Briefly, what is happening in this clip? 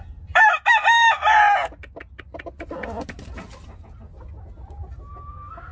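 Kelso gamefowl roosters crowing again and again.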